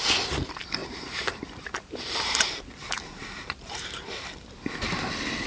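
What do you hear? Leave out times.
A man eating chicken wings up close: irregular wet chewing and biting noises with sniffs and breaths through the nose.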